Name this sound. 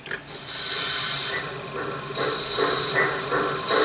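model locomotive sound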